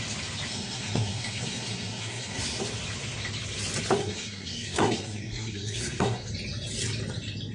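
A kitchen knife cutting bell peppers on a plastic cutting board, with a handful of sharp knocks of the blade on the board, the loudest about four and a half seconds in, over a steady background hiss.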